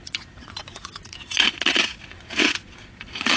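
Cracklin, crisp fried pork fat and rind, being bitten and chewed: a few sharp crunches, starting about a second in and coming roughly one or two a second.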